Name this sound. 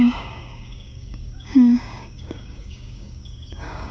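bird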